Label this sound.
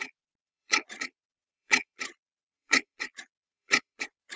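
clock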